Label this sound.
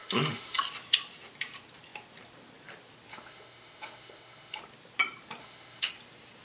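burp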